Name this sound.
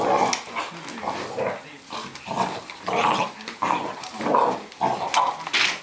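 puppy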